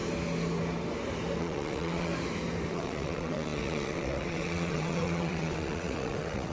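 An engine running steadily, a constant low hum over a wash of outdoor noise.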